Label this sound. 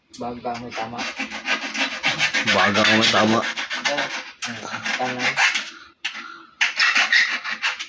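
power drill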